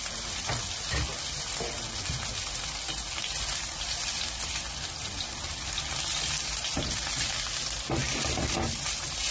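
Mung bean pancake batter sizzling steadily in hot oil in a frying pan, with a few short knocks about seven and a half to eight and a half seconds in.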